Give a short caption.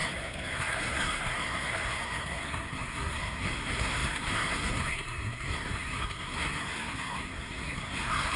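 Strong force 7 wind buffeting the microphone, with sea water rushing along the hull of a Swan 48 sailing yacht driving hard through rough water. The noise swells and eases with gusts and passing waves.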